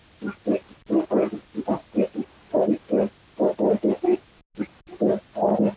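Whiteboard marker squeaking and rubbing on the board in short, irregular strokes as an equation is written, two or three strokes a second, faint.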